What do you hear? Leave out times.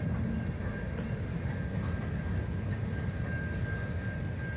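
Freight train cars rolling past with a steady low rumble of wheels on rail.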